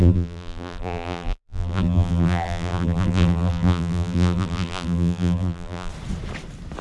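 Footsteps walking, with rustling and handling noise close to a body-worn camera. The sound drops out briefly about one and a half seconds in.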